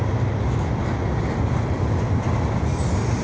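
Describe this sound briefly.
Freight train of tank wagons passing through a station.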